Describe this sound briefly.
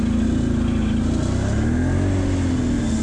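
ATV engine heard from on board while riding a dirt trail, its pitch rising and falling as the throttle opens and closes.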